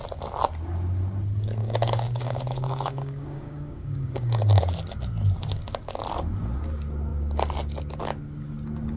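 Scratchy rasps of a pet brush's bristles scraping through a black kitten's fur as it rubs its face against the brush, a short stroke roughly every second. Underneath runs a low steady hum that dips and rises in pitch around the middle.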